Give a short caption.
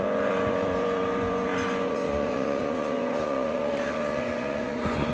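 4 kW SAD electromechanical fire-alarm siren winding down: a steady wail of several tones sliding slowly lower in pitch.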